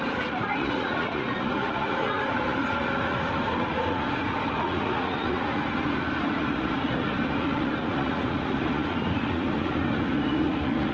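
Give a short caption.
Mall escalator running with a steady mechanical hum and rumble, with shoppers' voices mixed in.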